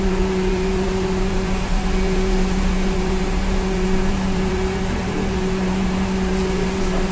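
Cabin sound of an SVARZ-MAZ-6275 trolleybus: a steady electrical hum with a low tone and a fainter tone about an octave above, over a constant rushing noise.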